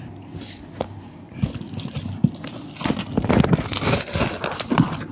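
Cardboard shipping box being cut and torn open with a knife: scraping and tearing of cardboard and packing tape, with knocks as the box is handled. It starts quietly and gets busier from about one and a half seconds in, with one sharp knock about five seconds in.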